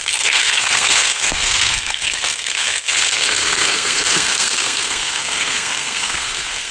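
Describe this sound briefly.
Dry leaf litter and brush crunching and crackling underfoot as someone pushes through undergrowth.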